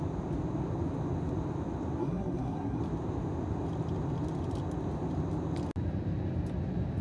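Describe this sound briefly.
Airbus A320 cabin noise during descent: the steady roar of the jet engines and rushing air, heard from a window seat.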